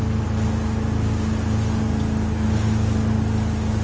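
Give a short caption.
Fishing boat's engine running steadily under way, a constant low drone with a steady rushing noise over it.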